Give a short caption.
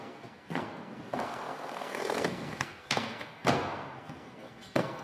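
Skateboard wheels rolling over plywood ramps, broken by sharp clacks and thuds of the board popping and landing.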